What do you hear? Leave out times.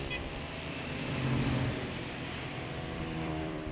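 Diesel farm tractor engine running under load as its front loader bucket works into a pile of bricks and earth.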